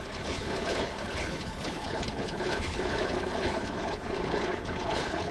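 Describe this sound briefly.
A 1928 Climax geared steam locomotive running slowly past, its exhaust chuffing in quick, uneven beats over the sound of its running gear.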